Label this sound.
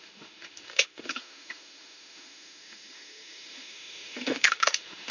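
kitchen sink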